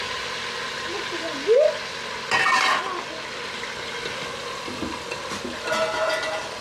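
Food frying and sizzling in an aluminium pot on a gas burner while a metal ladle stirs it. There is a brief loud clatter about two and a half seconds in, and a softer metallic clink near the end.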